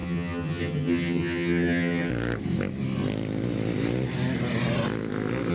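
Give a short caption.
Off-road enduro motorcycles riding past on a dirt track, their engines revving up and down, several bikes overlapping.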